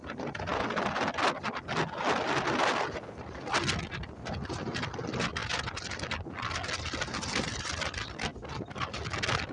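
Wind buffeting the microphone in uneven gusts on the open deck of a Wightlink catamaran under way, over the steady low drone of its engines and rushing water.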